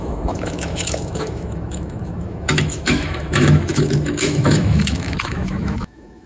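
A run of small sharp clicks and clatters of objects being handled over a steady background hiss, busiest in the second half, then cutting off suddenly shortly before the end.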